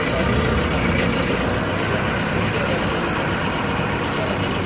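Vehicle engine running steadily at low speed, heard from inside the cab, with the general hum of a busy parking ground around it.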